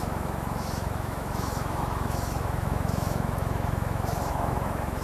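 Wind rumbling on an outdoor microphone, with short soft hisses repeating about every three quarters of a second.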